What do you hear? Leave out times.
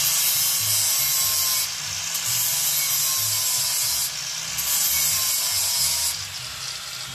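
Handheld power tool abrading metal, running steadily with about five short breaks where the tool eases off.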